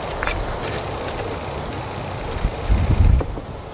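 Wooden cabinet parts being handled and fitted by hand, with a light knock of wood about half a second in. Low wind rumble on the microphone swells near the end, and faint high chirps come twice.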